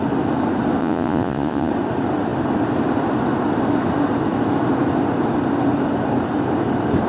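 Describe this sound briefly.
Steady noise of a Volvo FM truck on the move, heard inside its cab: engine, tyre and wind noise blended into one even roar.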